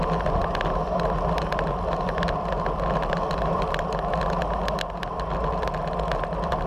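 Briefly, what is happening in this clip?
Steady rush of wind and road noise on the microphone of a camera mounted on a moving road bike, loud and unbroken, with no clear passing events.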